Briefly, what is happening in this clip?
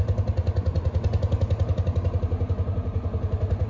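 Vintage tractor engine running steadily at a constant speed, with a rapid, even beat of firing pulses.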